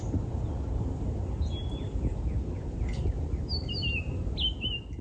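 Male summer tanager singing short, clear whistled phrases in scattered bursts, with a cluster of notes in the second half and a few faint chips, over steady low background noise.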